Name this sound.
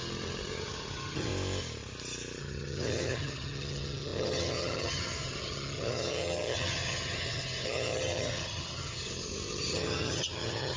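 brush cutter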